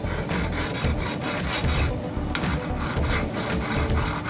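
Diamond file scraping in short back-and-forth strokes across a flat-mount brake caliper mounting boss on a carbon fork, with a brief pause about two seconds in. It is taking the excess paint off the boss to leave a flat mounting surface.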